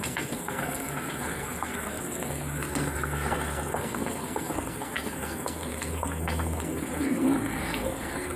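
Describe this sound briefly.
Fish curry bubbling at a boil in an aluminium pot.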